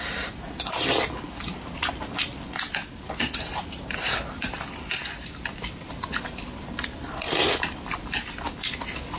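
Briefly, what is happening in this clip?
Close-miked eating of spicy braised fish: chewing and biting with small wet crackles, and sharp clicks from a spoon and chopsticks against the tray.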